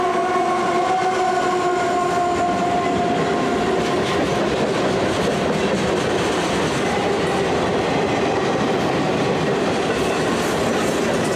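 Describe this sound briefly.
Long CSX freight train rolling past: a steady, loud rumble of wheels on rail with clickety-clack.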